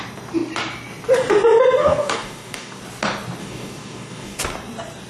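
A puppy's booties tapping on a hard floor as it takes a few stumbling steps: about six sharp taps, irregularly spaced about a second apart. A short rising vocal sound comes about one and a half seconds in.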